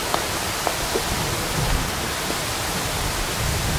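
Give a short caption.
Potato slices deep-frying in hot oil.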